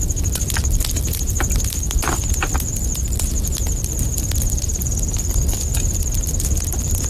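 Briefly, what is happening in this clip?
Soldering at a circuit board with a homemade battery-powered soldering iron: small scattered clicks and faint crackle over a steady low hum and a thin high whine.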